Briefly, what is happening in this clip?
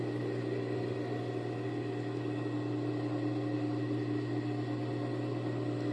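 Industrial sewing machine with a tape-binding attachment running steadily, stitching a fabric binding strip onto swimsuit fabric.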